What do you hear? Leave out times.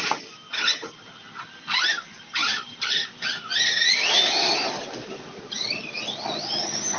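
HoBao SS radio-controlled short-course truck running on grass, its motor whining in a series of short throttle bursts.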